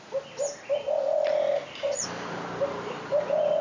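A dove cooing: a phrase of a few short coos running into a longer held coo, given twice, with a couple of brief high chirps from a smaller bird.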